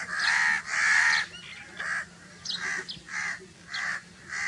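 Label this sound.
crow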